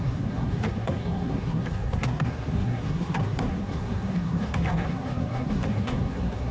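A 7¼ inch gauge miniature train running along the track with a steady low rumble. Its wheels click over the rail joints, often in quick pairs, every second or so.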